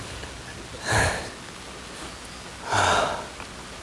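A man's heavy, audible breaths: three sharp puffs, one right at the start, one about a second later and one near three seconds, as he catches his breath.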